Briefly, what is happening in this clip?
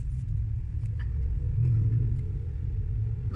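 Steady low rumble inside a Perodua Axia's cabin, with a few light clicks as a blade fuse is pushed into the fuse box.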